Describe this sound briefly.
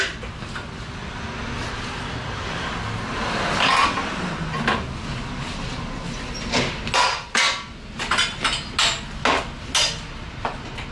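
Irregular metallic clanks, knocks and scrapes of heavy generator parts being handled and shifted on the frame, some ringing briefly.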